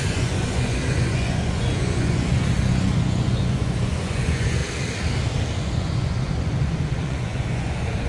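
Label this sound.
road traffic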